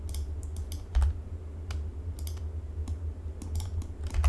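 Irregular clicks and taps of a computer keyboard and mouse, a few at a time, with a stronger click about half a second in and a cluster near the end, over a steady low hum.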